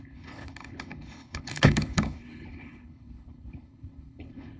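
Plastic clicks and taps from a Liger Zero Midnight Shield action figure's blades being moved by hand, mostly faint, with a louder cluster of clicks a little over one and a half seconds in.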